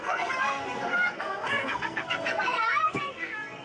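Children's high-pitched voices talking and calling out over one another, with a single sharp click about three seconds in.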